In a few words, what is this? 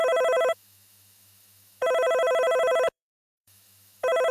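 telephone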